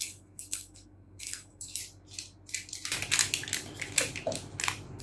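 Cardboard box and paper packaging of a pregnancy test strip being opened by hand: irregular crinkling and rustling.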